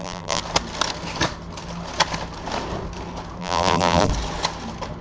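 Tissue paper rustling and crinkling as it is handled in a cardboard shoebox, with a few sharp crackles and a longer, louder rustle about four seconds in.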